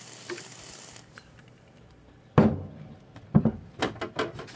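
Aerosol freeze spray hissing steadily onto the degaussing thermistor of a valve colour TV chassis, chilling it to test the degaussing circuit. The hiss stops about a second in. From about halfway through come a series of sharp clicks and knocks.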